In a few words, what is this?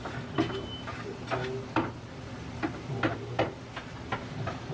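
spatula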